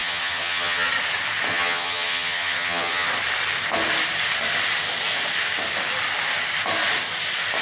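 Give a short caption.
Chilli cauliflower, onions and peppers sizzling in a stainless steel wok while a steel spatula stirs and tosses them. Frequent sharp clinks and scrapes of metal on metal run over a steady frying hiss.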